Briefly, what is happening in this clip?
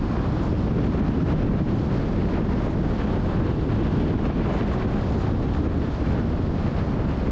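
Steady rushing wind and road noise from a car being driven, with no changes or separate events.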